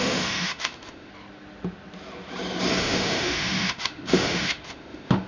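Cordless drill boring pilot holes into a softwood board: two runs of the motor's whine mixed with the bit cutting wood, the first stopping about half a second in and the second lasting about two seconds, each followed by a few sharp knocks as the drill is handled and the bit withdrawn.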